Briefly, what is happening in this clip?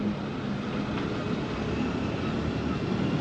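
Street ambience with a motor vehicle running past.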